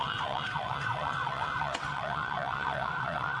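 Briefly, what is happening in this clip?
Police vehicle sirens sounding together for a convoy flag-off.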